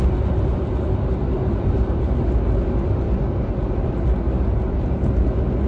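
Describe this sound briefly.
Steady low rumble of road, tyre and wind noise inside a car cruising at freeway speed.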